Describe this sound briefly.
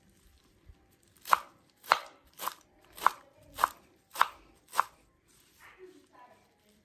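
A kitchen knife chopping fresh herbs on a wooden cutting board.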